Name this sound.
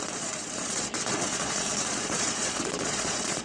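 welder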